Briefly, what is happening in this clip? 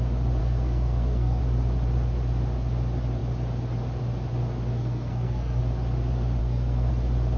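Steady low hum.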